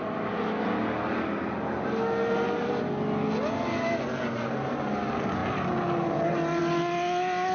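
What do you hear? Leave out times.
Lola T280's Cosworth DFV V8 racing engine at high revs on track. Its pitch climbs in repeated steps through upshifts and falls away at times as it lifts and downshifts.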